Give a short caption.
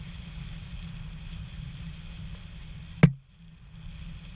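A car driving along a road: steady road and wind noise, broken by about six sharp, loud knocks at uneven gaps. After each knock the sound briefly drops away.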